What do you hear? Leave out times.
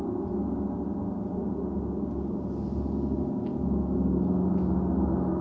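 Several gongs played together: a dense, sustained wash of overlapping ringing tones with a slow throbbing in the deep tones.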